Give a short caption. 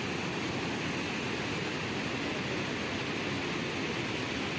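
A large river in full flood pouring over rock ledges as a waterfall and rapids: a loud, steady rush of water that does not let up.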